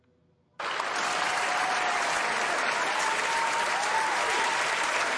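A large audience clapping, starting suddenly about a second in and then holding steady as dense, loud applause.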